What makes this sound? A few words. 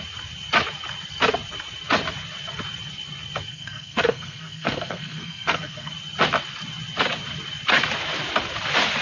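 sickle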